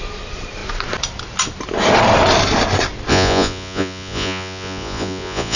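Snap-off utility knife drawn along a ruler, slicing through thin card. A sharp click comes about one and a half seconds in, then one scraping cut lasting about a second, followed by a few light clicks and taps of the knife and ruler.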